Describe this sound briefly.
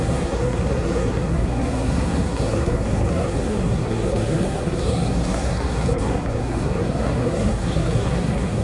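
Scale model RC excavator running as it digs.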